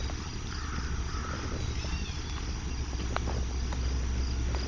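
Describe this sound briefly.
Outdoor ambience: birds call faintly several times.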